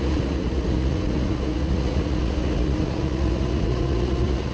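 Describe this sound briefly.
Sport motorcycle riding at speed: heavy wind rush on the microphone, with the engine's note underneath.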